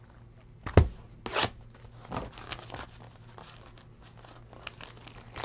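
A trading-card hobby box being handled and opened: crinkling and tearing of its packaging with scattered sharp rustles and knocks, the loudest a knock just after half a second in.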